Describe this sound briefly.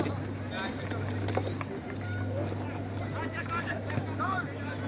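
Scattered, unintelligible shouts and calls from players and onlookers at a football ground, over a steady low hum.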